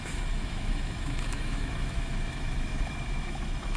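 Car driving on a gravel road, heard from inside the cabin: a steady low rumble of tyres on gravel and engine, with a few light ticks.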